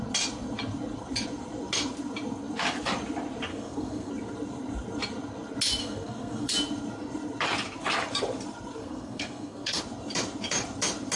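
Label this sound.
hammer on anvil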